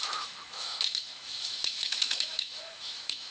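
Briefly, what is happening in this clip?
Airsoft guns firing.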